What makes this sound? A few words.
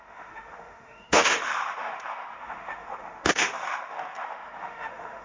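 revolver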